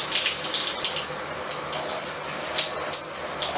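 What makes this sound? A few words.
running water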